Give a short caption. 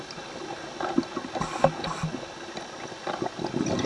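A scuba diver breathing through a regulator underwater.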